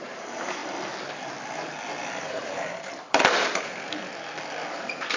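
Skateboard wheels rolling steadily on a smooth indoor floor, then a loud, sharp pop-and-landing clack about three and a half seconds in as a fakey backside bigspin is tried. Another short clatter of the board comes near the end.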